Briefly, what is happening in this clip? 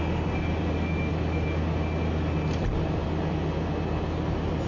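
Sydney Trains Oscar (H-set) double-deck electric train standing at the platform, its equipment giving a steady low hum. A run of short high beeps plays.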